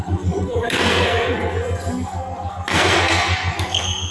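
Badminton rally: racket strokes on the shuttlecock, about a second and two and a half seconds in, each with a rushing tail. A sharp crack of a jumping smash comes near the end, over a steady low electrical hum.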